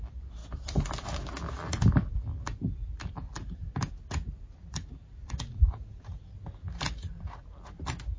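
Pages of a 12-by-12-inch paper pad being flipped one after another: a run of light paper flicks and ticks at an uneven few per second, with a longer rustle of paper about half a second in.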